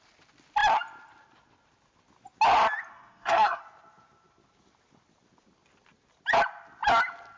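A beagle baying on the trail of a swamp rabbit: five loud barks, each trailing off in a drawn-out ringing tail, three in the first half and two close together near the end.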